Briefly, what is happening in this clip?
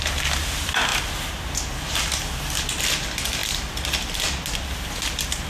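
Plastic wrapping on a sewing-machine accessory crinkling and crackling as it is unwrapped by hand.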